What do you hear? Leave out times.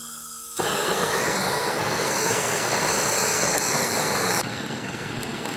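Butane blowtorch on a gas canister hissing steadily as its flame is held on lumps of charcoal to light them.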